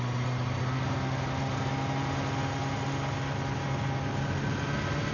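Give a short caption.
Snowmobile engine running at a steady low speed, its pitch shifting slightly up and down, with a thin high whine wavering above it.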